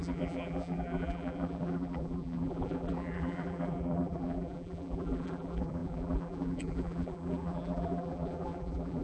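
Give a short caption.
Strong wind buffeting the microphone of a camera riding on a moving kite buggy, giving a steady, loud rushing noise.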